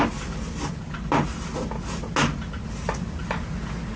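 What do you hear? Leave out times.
Chalk writing on a blackboard.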